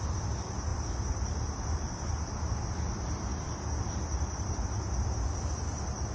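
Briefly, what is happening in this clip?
Insects trilling steadily at a high, even pitch, cricket-like, with a low background rumble.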